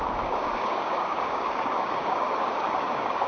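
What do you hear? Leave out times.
Rushing water of a shallow, rocky river rapid, a steady rush of whitewater running over boulders.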